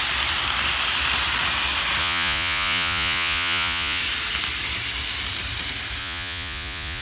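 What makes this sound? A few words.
model train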